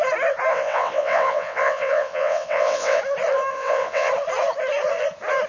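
A pack of rabbit dogs baying without pause as they run a rabbit's trail, several voices overlapping in quick, rising-and-falling cries, with one longer drawn-out howl about three and a half seconds in.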